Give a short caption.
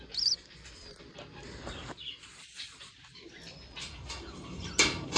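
Budgerigar chirping.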